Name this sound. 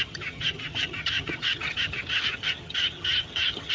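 animal calls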